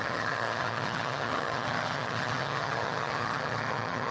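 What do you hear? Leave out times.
Ryobi RY48111 100 Ah electric riding mower with its cutting blades switched on and driving forward: a loud, steady hum and the rush of air the spinning blades generate, with no engine sound.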